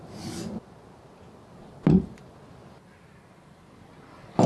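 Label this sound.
bench vise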